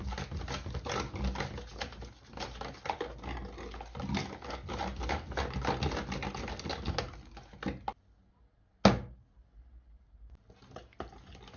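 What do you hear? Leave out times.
Wire whisk beating a wet spice marinade in a plastic tub: a scraping, sloshing mix that comes in two long stretches.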